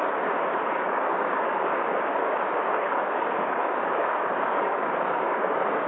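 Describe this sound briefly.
Shallow, rocky river rushing over stones, a steady, even flow of water with no change in level.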